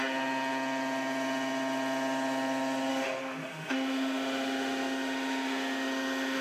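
A CNC gantry mill face-milling aluminium with a 3/8-inch two-flute carbide end mill at 8000 RPM on a 0.045-inch-deep roughing pass: a steady, high-pitched cutting whine. The whine breaks off briefly at the start, again about halfway through and near the end, as the cutter leaves the stock between passes across the part.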